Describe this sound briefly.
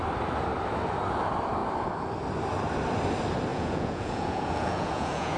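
Ryanair Boeing 737's jet engines running loudly as the airliner moves along the runway.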